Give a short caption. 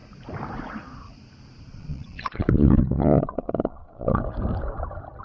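Cicadas buzzing steadily in the shoreline pines.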